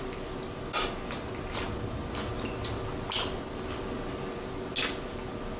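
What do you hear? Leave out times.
Close-up eating sounds of rotisserie chicken.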